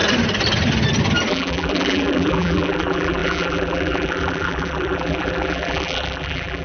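Tractor engine running steadily, growing fainter toward the end.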